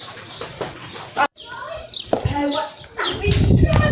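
Small birds chirping in short, quick notes. The sound drops out for a moment about halfway through, and a man's voice starts calling near the end.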